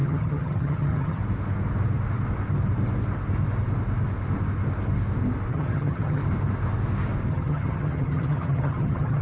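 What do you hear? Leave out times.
Steady low background hum with a few faint clicks.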